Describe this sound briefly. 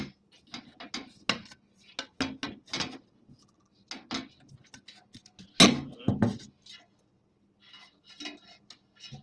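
Scattered knocks and metallic clinks as a metal 3D-printer heat bed plate is handled and set against the printer's metal frame.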